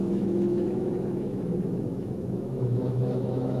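Car engine running, heard from inside the cabin as a steady low hum with a few held tones.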